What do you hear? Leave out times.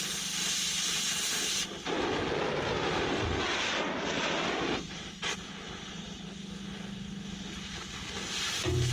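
Oxy-fuel cutting torch hissing steadily as it cuts through the wall of 8-inch steel pipe.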